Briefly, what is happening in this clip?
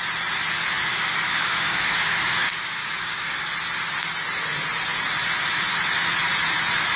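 Police scanner stream on a phone hissing with steady radio static between transmissions on an open channel, with a few faint clicks.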